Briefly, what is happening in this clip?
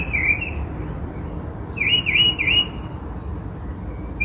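Small birds chirping.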